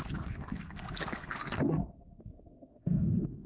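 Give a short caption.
Water splashing and sloshing at the surface as a spearfisherman swims.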